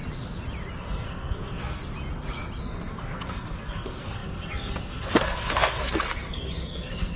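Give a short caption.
Hooked carp thrashing at the surface close to the bank, water splashing and sloshing in several short bursts.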